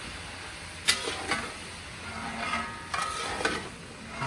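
Mutton frying in spiced oil in a large iron kadhai, sizzling steadily while a long metal ladle stirs it, with a few scraping clinks of the ladle against the pan.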